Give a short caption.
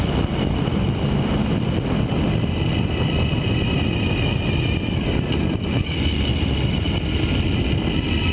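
Suzuki V-Strom 1000 motorcycle's V-twin engine running under way, with steady rushing noise over it. The engine pitch rises and falls a few times as the bike changes speed.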